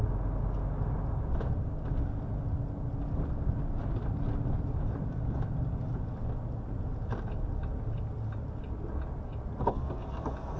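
Steady low rumble of a truck's diesel engine and road noise heard from inside the cab while driving, with faint scattered ticks.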